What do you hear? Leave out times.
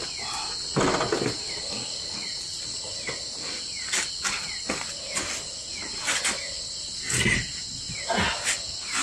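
A steady, high-pitched chorus of night insects, with scattered knocks and metallic clinks from work on a motorcycle's rear wheel.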